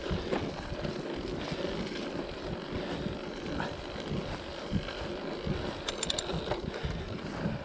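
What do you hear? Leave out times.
Mountain bike descending a dirt trail: tyres rolling and the bike rattling over the rough ground.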